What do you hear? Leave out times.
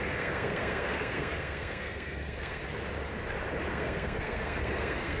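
Small surf waves washing onto a sandy beach, a steady rushing hiss, with a low rumble of wind on the microphone.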